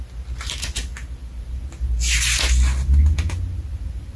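Pages of a small paper user manual being opened and turned by hand: a few soft ticks about a second in, then a rustling swish of paper about halfway through.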